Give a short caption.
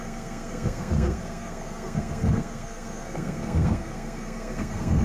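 Vehicle engine idling steadily inside the cab.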